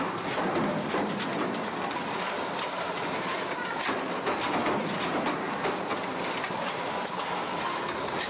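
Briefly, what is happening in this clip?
Tin pencil-box production line running.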